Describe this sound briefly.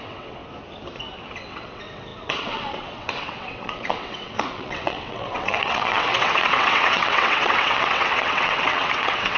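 Badminton racket strikes on a shuttlecock.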